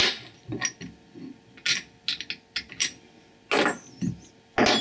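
Metal clinks and knocks as the Kärcher pressure washer's metal pump head is worked loose and lifted off its motor housing. About six sharp clicks with short pauses between them, the loudest just after the start and near the end.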